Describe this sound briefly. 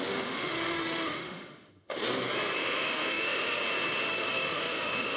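Electric countertop blender with a plastic jar, running steadily as it blends banana, milk and honey into a milkshake.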